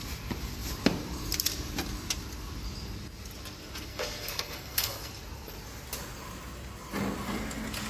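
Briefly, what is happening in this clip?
Scattered clicks, knocks and scuffs of hands working on the plastic and metal parts of a Konica Minolta Bizhub 368e copier as it is taken apart.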